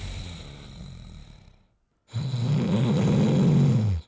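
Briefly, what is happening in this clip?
A person snoring loudly.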